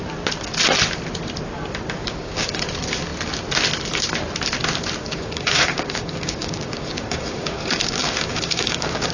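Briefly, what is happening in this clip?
Plastic wrapping crinkling and rustling as it is handled and pulled open, with irregular sharp crackles.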